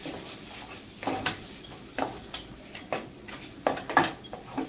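A spatula scraping and knocking against a stainless steel pan while prawns are stirred through a thick masala, in uneven strokes roughly every half second to a second.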